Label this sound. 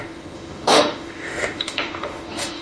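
child cough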